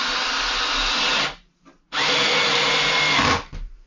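Power drill running in two bursts of about a second and a half each, with a short pause between, working overhead in the wooden ceiling where the stove pipe passes through; the second burst trails off as the drill stops.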